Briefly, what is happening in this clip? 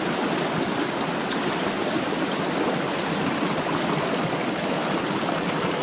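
Stream rushing over rocks.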